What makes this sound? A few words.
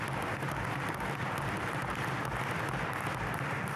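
applause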